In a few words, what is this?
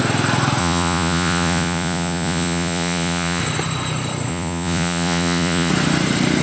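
hum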